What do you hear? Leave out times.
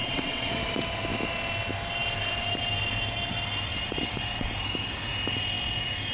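Small radio-controlled helicopter flying, its motor and rotor giving a steady high-pitched whine that drifts slightly up and down in pitch.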